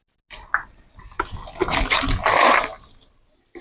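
Rabbit urine fertilizer poured from a small can onto the soil at the base of a tomato plant, splashing and trickling for about a second and a half in the middle, after a few light clicks.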